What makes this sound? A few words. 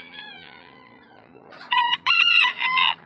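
chicken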